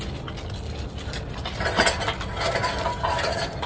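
Dogs eating: faint scattered crunches and clicks, busier from about two seconds in.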